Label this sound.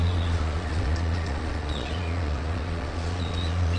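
bird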